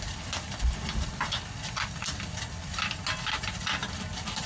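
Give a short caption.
Ice cubes dropped a few at a time into a saucepan of boiling water: scattered small clicks and taps.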